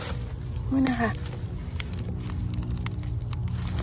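A short rustle, then scattered faint small clicks and crackles over a steady low rumble, with a woman saying a few words about a second in.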